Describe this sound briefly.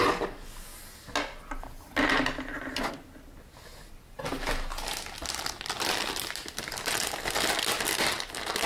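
Clear plastic parts bag crinkling and rustling as hands pull a plastic parts tree out of it, with scattered light clicks of hard plastic sprues.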